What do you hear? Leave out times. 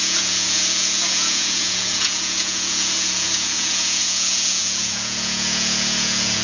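Engine of a concrete curb-forming machine running steadily.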